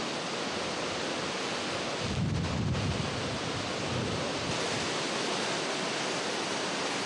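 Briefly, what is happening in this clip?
Steady outdoor rushing noise.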